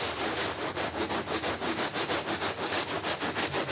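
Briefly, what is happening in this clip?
Hand scrub brush scrubbing a wet, soapy shag rug in rapid back-and-forth strokes, bristles rasping through the pile.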